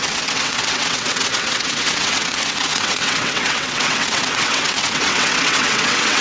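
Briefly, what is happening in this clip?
A ground fountain ("volcano") firework hissing steadily as it sprays sparks, its rushing hiss growing gradually louder as the fountain builds.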